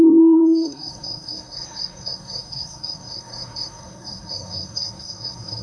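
A steady ringing tone fades out about a second in. Then insects chirp in a fast, even, high-pitched pulse of about five chirps a second.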